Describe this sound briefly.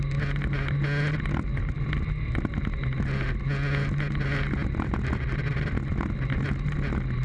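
Off-road Segway riding along a dirt forest track: a steady low motor hum that steps up and down in pitch as the speed changes, over the rumble of the tyres on the dirt and scattered knocks from bumps.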